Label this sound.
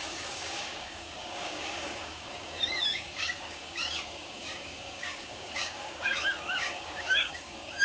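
puppy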